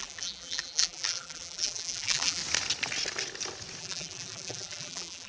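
Skateboard wheels rolling over a gritty dirt path: a crackly grinding with many small clicks and knocks that fades out toward the end.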